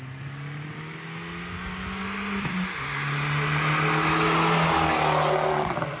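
2012 Fiat 500 Abarth with a stage 1 remap and stainless-steel exhaust silencer accelerating past. Its 1.4 turbo four-cylinder's note rises under throttle and dips briefly at a gear change about three seconds in. The car is loudest as it goes by about five seconds in, then the engine note drops as it pulls away.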